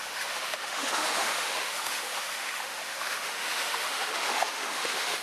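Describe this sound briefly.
Small sea waves washing in over shallow rocks close by.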